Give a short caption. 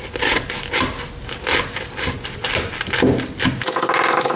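Knife sawing back and forth through the crisp toasted crust of a sandwich roll on a paper plate, in uneven runs of scraping strokes.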